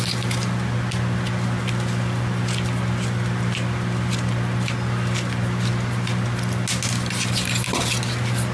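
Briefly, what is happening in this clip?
Small screwdriver working the screws out of a metal laptop hard drive caddy: scattered faint metallic clicks and ticks.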